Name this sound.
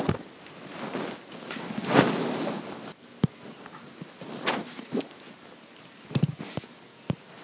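handling noise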